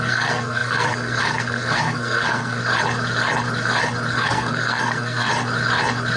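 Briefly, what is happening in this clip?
Brastemp 16 kg (BWK16) washing machine starting a spin with a wet coverlet inside.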